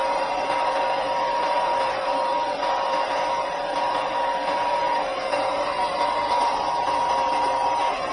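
Electric power tool running steadily: a high-speed motor's constant whine over a hiss, without a break.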